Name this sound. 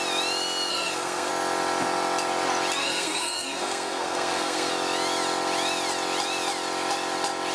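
electric drill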